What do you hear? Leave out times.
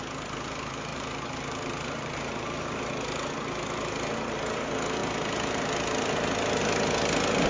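Two-stage snow blower's engine running steadily under load as it clears snow, growing steadily louder as it comes closer.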